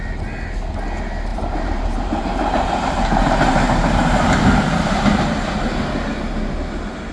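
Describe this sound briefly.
Rail inspection car running along the track.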